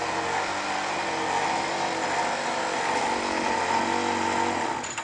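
Champion CG430B brush cutter's small two-stroke engine running steadily on a test run after a full service (new clutch, serviced carburettor, new spark plug), then shut off about five seconds in, the sound dying away within half a second.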